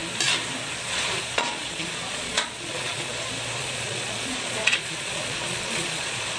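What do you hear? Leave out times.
Scallops, kangkong and chili in coconut-milk sauce simmering and sizzling in a pan, the dish cooked through.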